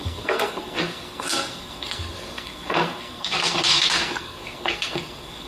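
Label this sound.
hand tools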